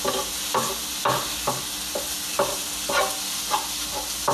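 A spatula scraping and tapping against an electric skillet, about twice a second, as ground beef is stirred and chopped up, over the light sizzle of the browning meat.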